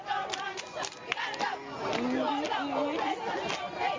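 A crowd of children shouting and chattering at once, many high voices overlapping, with sharp clicks scattered throughout.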